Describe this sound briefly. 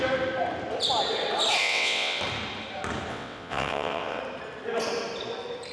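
Basketball being dribbled on a hardwood gym floor, with sneakers squeaking and players calling out, all echoing in a large gymnasium.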